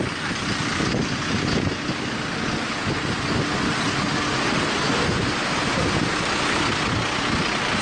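Street traffic with a city bus's engine running close by and cars passing.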